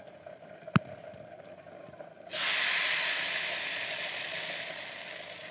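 Rice-flour batter poured into a hot, oiled clay pitha mould (sora) sizzles loudly. The sizzle starts suddenly about two and a half seconds in and slowly fades, after a single sharp tap about a second in.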